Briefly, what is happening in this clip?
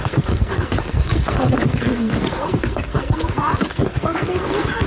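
Horse hooves clip-clopping at a walk on a dusty dirt trail, a steady run of uneven knocks, with voices talking now and then.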